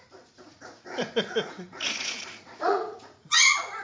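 Central Asian Shepherd (Alabai) puppies yapping and yelping: a string of short calls, the loudest near the end falling in pitch.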